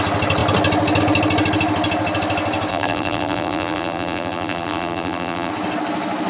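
1958 BMW R50's flat-twin engine idling steadily with even firing pulses, on its first run after a full restoration.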